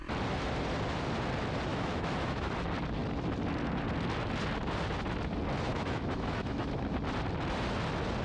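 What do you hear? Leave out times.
A motorcycle engine running steadily at road speed.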